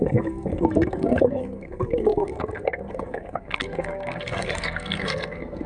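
Water bubbling and swishing around an underwater action camera on a dive, a busy crackling churn that grows sharper and brighter about three and a half seconds in as the camera nears the surface.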